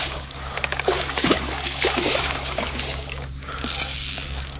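Hooked steelhead splashing and thrashing at the water's surface in the shallows. The biggest splash comes at the start, followed by smaller irregular splashes.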